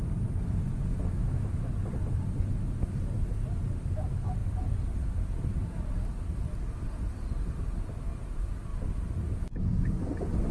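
Car interior noise while driving slowly in city traffic: a steady low rumble of engine and tyres. Near the end there is a brief sudden dropout.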